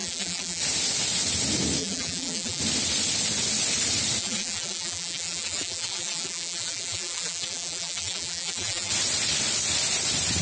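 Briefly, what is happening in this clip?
Heavy rain falling in a steady hiss.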